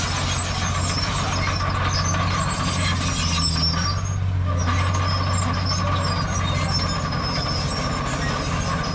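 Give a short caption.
Heavy diesel earthmoving machinery running steadily, a deep engine drone with a steady higher whine over it.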